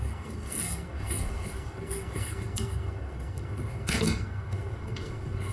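Scissors scraping and snipping at the white plastic insulation on the end of a coaxial cable, with light scraping early and a sharper click about four seconds in.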